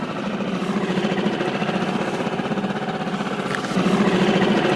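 Small outboard motor running steadily, pushing an inflatable boat along, with a steady hum that gets louder about three and a half seconds in.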